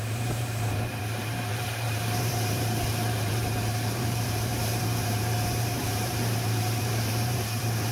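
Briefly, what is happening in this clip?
Motorboat engine running steadily at speed while towing a tube, a continuous low drone with the hiss of the wake and wind over it.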